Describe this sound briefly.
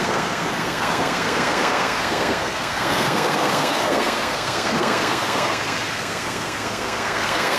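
Small waves washing up a sandy beach and sliding back.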